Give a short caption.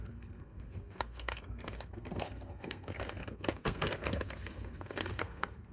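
White paper bags and a fabric scrap handled close to the microphone.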